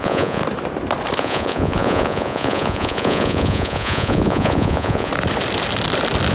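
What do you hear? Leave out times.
Fireworks and firecrackers going off continuously: many bangs and crackles overlapping with no pause.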